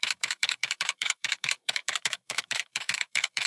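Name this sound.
pen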